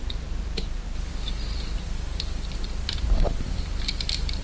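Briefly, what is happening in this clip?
Small, irregular plastic clicks and ticks from a Lego Technic tow truck's gears, crank wheel and boom being worked by hand.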